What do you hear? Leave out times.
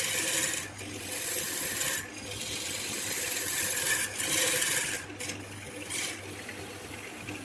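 A tool rasping against a spinning workpiece on a wood lathe over the lathe motor's steady hum. The rasping is broken by many brief pauses.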